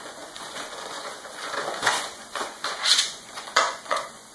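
Short rustles and light knocks from handling a lawn sweeper's metal spring tension rod against its fabric hopper during assembly, several in quick succession from about two seconds in.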